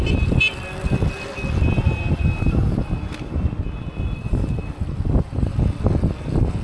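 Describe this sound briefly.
Group riders' horns honking repeatedly ahead, over heavy wind buffeting on the microphone of a moving electric unicycle. The excessive honking is an alert that a rider has fallen.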